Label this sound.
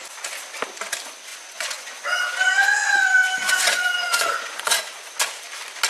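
rooster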